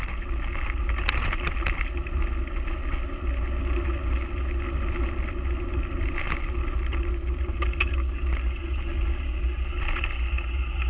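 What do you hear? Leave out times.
Mountain bike riding fast over a gravel track. Heavy wind rumble buffets the microphone over tyre noise on the gravel, with frequent sharp rattles and knocks as the bike hits bumps.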